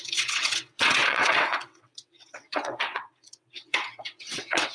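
Hardcover picture book being opened and its pages turned by hand: a longer rustle about a second in, then several short flicks and rustles of paper near the end.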